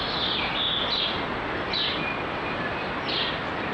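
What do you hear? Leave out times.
Garden birdsong.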